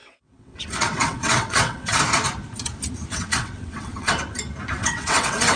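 Irregular clicks and rattles of conures moving in a wire cage, beak and claws knocking on the bars and perch, starting about half a second in.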